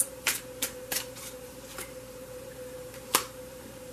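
Tarot and oracle cards being handled and a card laid down on the spread: several light clicks and taps over the first two seconds, and a sharper snap a little after three seconds, over a faint steady hum.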